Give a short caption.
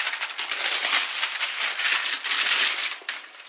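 Unboxing handling sounds: a cardboard box being turned and opened, with sharp knocks and clicks, and paper leaflets and plastic wrap rustling.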